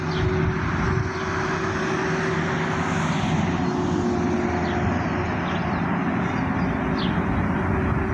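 An engine or motor running steadily at an even level, with a constant hum. A few short high chirps sound over it.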